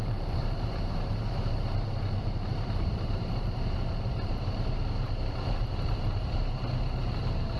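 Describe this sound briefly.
Aeroprakt A22L2 ultralight's piston engine and propeller running steadily with airflow noise during the landing.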